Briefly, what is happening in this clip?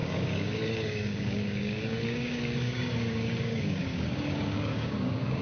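Several compact demolition derby cars' engines revving, their pitch rising and falling over and over, over a dense steady din of running engines.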